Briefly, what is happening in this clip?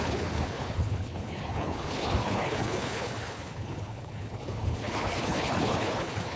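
Sea waves breaking on the shore at night.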